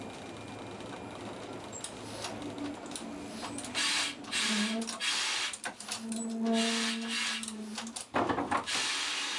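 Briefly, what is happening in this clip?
Trieste–Opicina tram creeping up to the blue pushing car at the funicular section, heard from the driver's cab.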